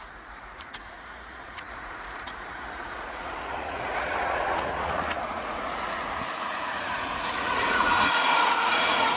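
Munich S-Bahn class 423 electric multiple unit approaching on the track, its running noise growing steadily louder as it nears.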